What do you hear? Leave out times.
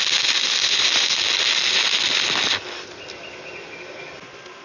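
Stick (shielded metal arc) welding with an E6013 electrode on steel rebar: the arc sizzles steadily.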